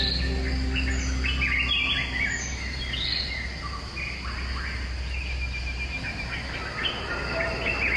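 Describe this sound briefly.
Birds chirping in two busy spells of short calls, over a faint steady low hum.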